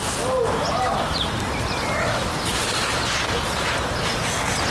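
A cat gives one short meow about half a second in; the rest is near silence.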